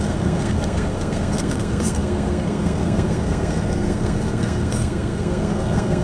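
A pen tip tracing a line around a smooth foam ball: faint scratching on the foam as the ball is turned in the fingers, with a couple of small clicks, over a steady low hum.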